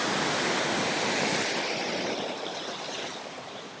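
Ocean surf washing over rocks, a steady rushing wash that slowly fades away in the second half.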